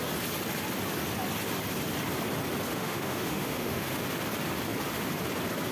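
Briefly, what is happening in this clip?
Heavy rain and rushing muddy floodwater, a steady wash of water noise.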